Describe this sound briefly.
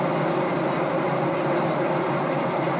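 Steady cabin noise of an airliner in cruise flight: a loud, even drone of engines and rushing air that does not change, with a few steady hum tones in it.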